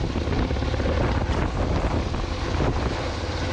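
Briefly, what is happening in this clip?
Coastguard search-and-rescue helicopter hovering and manoeuvring low overhead: loud, steady rotor and turbine noise, with its downwash buffeting the microphone.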